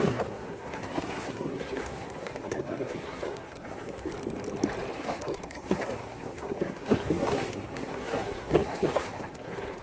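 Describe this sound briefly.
Water sloshing and splashing along a kayak hull under way, with a faint steady hum from the Old Town AutoPilot 136's electric trolling motor.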